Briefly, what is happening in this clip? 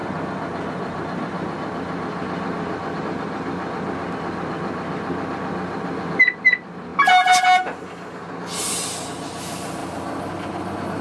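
Madill 071 tower yarder's diesel engine running, heard from inside the cab.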